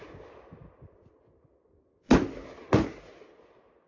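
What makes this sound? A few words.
rifle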